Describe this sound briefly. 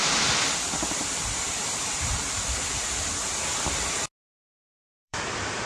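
Steady rush of water pouring over the stone ledges of an artificial cascade fountain.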